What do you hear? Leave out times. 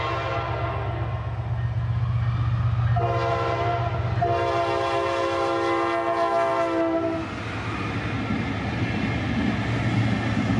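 Four Wabtec ES30ACi diesel-electric locomotives passing on a test run.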